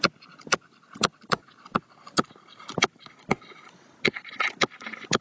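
Stylus tapping and scratching on a tablet screen while handwriting: sharp, irregular clicks, about two or three a second, with faint scratching between them.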